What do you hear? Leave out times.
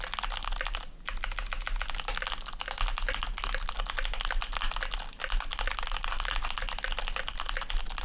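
Fast continuous typing on a Glorious GMMK PRO mechanical keyboard with lubed Kailh Speed Bronze clicky switches, PBT keycaps on an aluminium plate, and a tape-modded, polyfill-filled case.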